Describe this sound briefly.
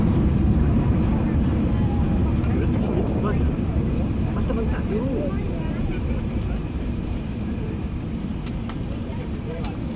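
Airbus A380 on its landing rollout, heard from inside the cabin.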